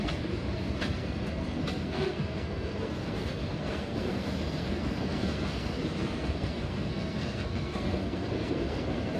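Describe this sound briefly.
A freight train of coal hopper cars rolling past at speed, a steady rumble and rattle of wheels on the rails.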